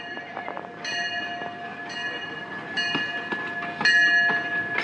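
Bell on the Disneyland Railroad's steam locomotive E.P. Ripley ringing, struck about once a second as the engine pulls into the station, over the rumble and clank of the train rolling by.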